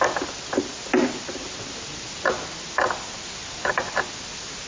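About ten light, irregular clicks and taps of small hard parts being handled, the loudest about a second in: the spacer shims being worked off the pedal hinge bracket of an INMOTION V3 electric unicycle.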